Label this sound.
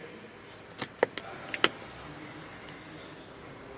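vanity mirror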